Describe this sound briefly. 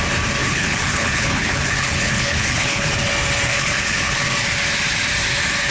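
Crawler-mounted mobile crushing and screening plant running: a steady, loud mechanical din with a low rumble, a constant whine and the hiss of crushed stone pouring off the conveyors.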